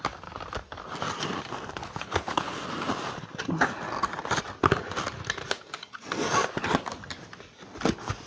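Cardboard packaging being handled: irregular rustling, scraping and sharp clicks as a boxed die-cast model on its cardboard display base is worked out of its box.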